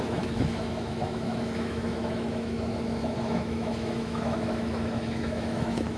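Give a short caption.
A steady motor hum holding one constant pitch, over a background of noise.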